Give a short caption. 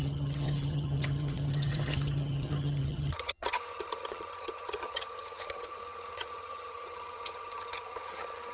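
Broth bubbling in a pot on the stove, across three cut-together shots.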